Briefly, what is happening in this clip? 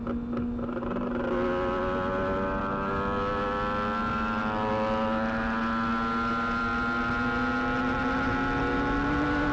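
Motorcycle engines running at a steady cruising speed with wind rush.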